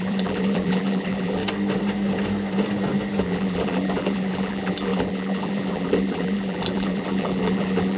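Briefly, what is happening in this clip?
Washing machine running: a steady motor hum with faint ticking.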